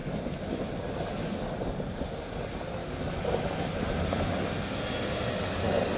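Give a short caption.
Nissan Patrol 4x4's engine running hard under load as it churns through a deep mud hole, with tyres spinning and muddy water splashing.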